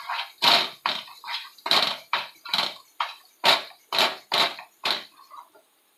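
Wooden spatula scraping and stirring a thick paneer and milk-powder mixture in a nonstick frying pan, about two strokes a second, stopping near the end.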